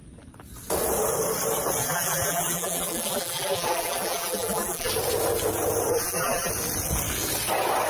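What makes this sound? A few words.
garden hose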